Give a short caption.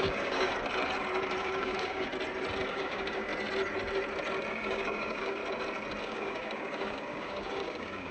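Electric motor and gear train of a Boom Racing BRX02 Land Rover 88 Series III RC crawler whirring steadily as it crawls over dirt, with occasional small clicks.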